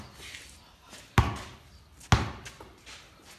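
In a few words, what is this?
basketball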